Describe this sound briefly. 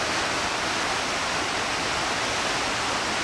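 Steady rush of whitewater from the cascades of Josephine Falls, the creek pouring over and around boulders.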